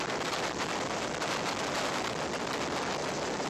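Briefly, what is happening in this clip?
Motorboat running at speed, its wake churning and wind buffeting the microphone in a steady loud rush. Late on, a steady low engine hum comes through more clearly.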